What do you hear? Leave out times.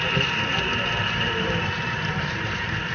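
HO scale model freight trains running on the layout.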